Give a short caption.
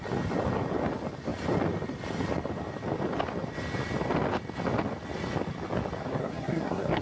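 Wind buffeting the microphone of a moving open vehicle, with engine and tyre noise from the road underneath; a loud, rough rush that wavers unevenly in strength.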